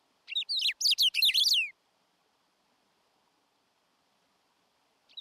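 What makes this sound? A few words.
songbird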